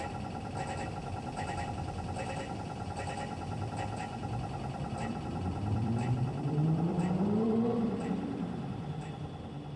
Inferno Crossing Ticks for World Listening Day 2011